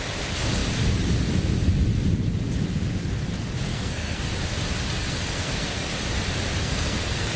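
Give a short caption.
Steady rain falling during a thunderstorm.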